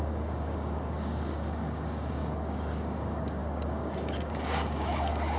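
Steady low rumble of wind on the microphone, with a run of rapid sharp clicks from about three seconds in, lasting about two seconds.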